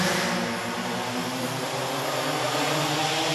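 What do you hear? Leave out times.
Several minimoto pocket bikes' small two-stroke engines revving up and down as they lap the track. The pitch rises and falls over and over as the riders brake for corners and accelerate out of them, echoing in a large indoor hall.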